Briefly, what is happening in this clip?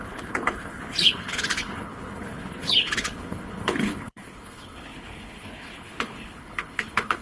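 House sparrow at a shiny metal downpipe.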